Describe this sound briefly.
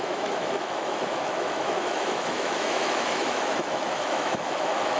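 Jeep Wrangler LJ Unlimited Rubicon's front suspension and steering linkage rattling under steady road and tyre noise while driving, heard from beneath the vehicle beside the front wheel, as the front end shakes in death wobble.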